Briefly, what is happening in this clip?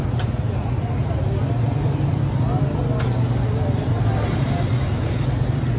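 Busy street-market traffic: a steady low rumble of passing vehicles and background voices.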